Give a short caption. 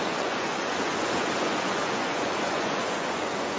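Ocean surf.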